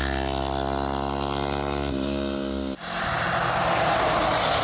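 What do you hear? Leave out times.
A Kawasaki Ninja 250R's parallel-twin engine through a Yoshimura racing exhaust, accelerating hard through the gears.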